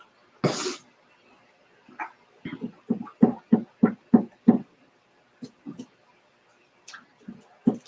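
A dog close by giving a run of short, low vocal sounds, about three a second for a couple of seconds, with a few more near the end. A short breathy burst of noise comes about a second in.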